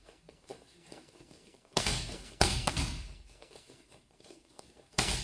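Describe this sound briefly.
Boxing gloves hitting focus mitts: three pairs of sharp smacks.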